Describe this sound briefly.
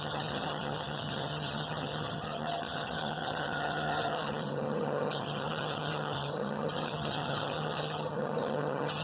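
Compressed-air paint spray gun hissing in long passes, with several brief breaks as the trigger is let off.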